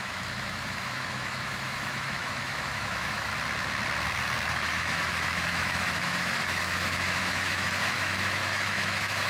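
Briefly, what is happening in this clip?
Twin Rolls-Royce Merlin V12 engines of a de Havilland Mosquito T.III running on the ground during an engine run-up. They run steadily at low power.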